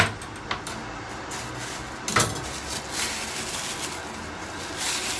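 A few short knocks and clicks of kitchen things being handled: one about a quarter second in, a lighter one just after, and a heavier one about two and a half seconds in. A soft hiss builds near the end.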